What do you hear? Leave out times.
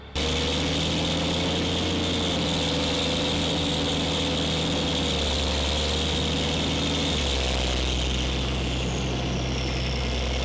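Turret-mounted machine gun on a Humvee firing short bursts of automatic fire.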